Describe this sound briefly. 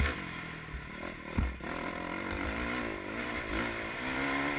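Off-road motorcycle engine revving up and down again and again as the bike climbs a rocky desert trail, with rocks clattering and sharp knocks from the wheels and suspension hitting the rough ground.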